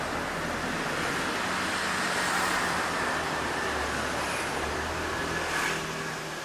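Road traffic: a car's low engine hum over road noise, dropping away about five and a half seconds in.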